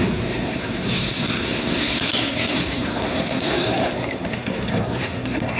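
Crackling rustle of ferrets moving about on pellet litter, with a few sharp clicks.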